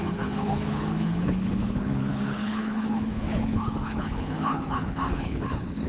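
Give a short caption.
Several autograss racing cars' engines revving hard on a dirt track, overlapping tones climbing in pitch and dropping back as the drivers accelerate, change gear and lift off.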